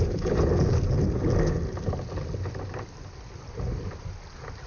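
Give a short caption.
Kayak being paddled on a fast river.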